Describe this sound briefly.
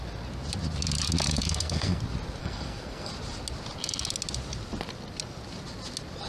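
A hooked coho salmon splashing at the surface, with rattling clicks, in four short bursts.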